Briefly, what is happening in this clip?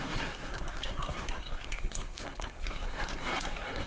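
Close-miked eating of garlic crayfish: shells cracked and pulled apart by hand, with biting and chewing, heard as a dense run of irregular crackles and crunches.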